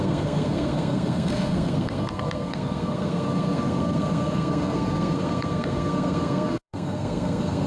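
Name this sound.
machinery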